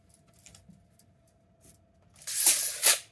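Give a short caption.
Hands working a tape measure and a metal meter base against a plywood wall.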